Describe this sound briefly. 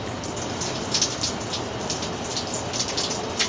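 Water running and dripping, a steady splashing hiss with many scattered sharp drip-like ticks.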